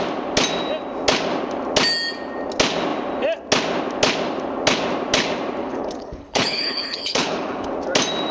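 Semi-automatic pistol firing at a steel spinner target, about a dozen shots at a steady pace of roughly one every two-thirds of a second. After several hits the steel rings on briefly.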